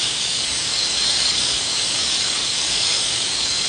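High-speed air-turbine dental handpiece running with a diamond bur while reducing the occlusal surface of a plastic dentiform molar. It makes a steady airy hiss with a thin, slightly wavering high whine.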